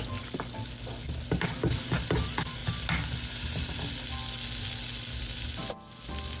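Butter sizzling in a steel pot with cumin seeds, black peppercorns and star anise, stirred with a wooden spatula. A few sharp clicks come about one and a half to two and a half seconds in, and the sizzle drops out briefly about five and a half seconds in.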